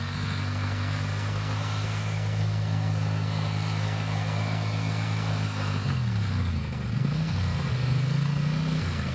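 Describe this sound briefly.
ATV engine revving.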